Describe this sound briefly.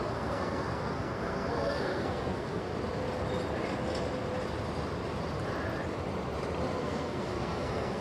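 Empty grain hopper wagons of a freight train rolling past, a steady rumble of steel wheels on rail. Short, faint squeals come through now and then.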